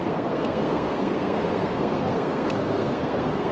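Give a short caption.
Shallow, rocky river running fast over rapids: a steady rush of water close to the microphone.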